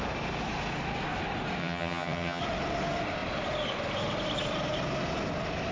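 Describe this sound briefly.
Onboard sound of a go-kart being driven at speed: its motor's pitch rises and falls several times with speed through the corners, over a loud, steady rumble.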